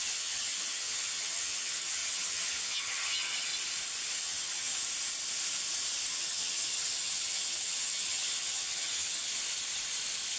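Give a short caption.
Plasma arc of a portable CNC plasma cutter cutting steel sheet: a steady, loud, high hiss.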